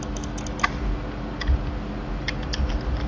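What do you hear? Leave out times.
Computer keyboard keys and mouse buttons clicking now and then.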